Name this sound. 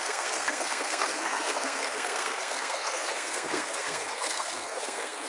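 stream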